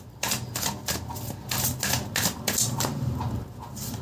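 A deck of tarot cards being handled and shuffled: a run of irregular sharp clicks and snaps of card against card, starting about half a second in.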